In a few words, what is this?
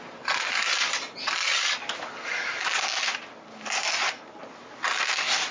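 putty knife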